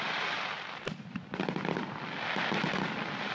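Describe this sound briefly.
Aerial fireworks shells bursting.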